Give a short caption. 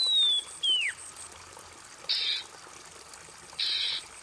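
Oriental magpie-robin (kacer) singing.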